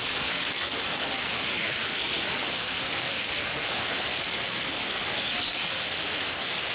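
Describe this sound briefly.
Steady rushing of a flowing river, with a few faint, brief high chirps now and then.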